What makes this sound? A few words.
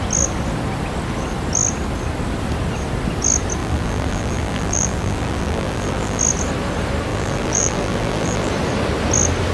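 insect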